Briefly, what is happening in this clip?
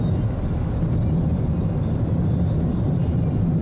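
A car driving at a steady speed, heard from inside the cabin: an even low rumble of engine and tyres on the road.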